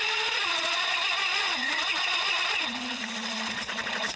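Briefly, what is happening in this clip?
Traxxas Jato nitro RC truck engine running, revving up and down with the throttle several times.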